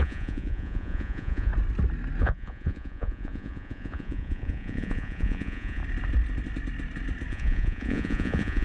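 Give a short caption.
Dirt bike engine running steadily while ridden, with low wind rumble on the microphone and a few sharp knocks.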